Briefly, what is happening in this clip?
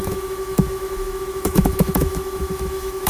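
Computer keyboard being typed on: irregular key clicks as terminal commands are entered, over a steady hum.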